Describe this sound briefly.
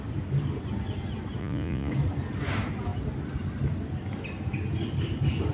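Insects trilling.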